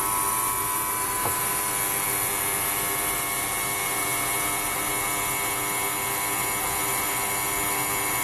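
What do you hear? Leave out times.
Ultrasonic cleaner bath running.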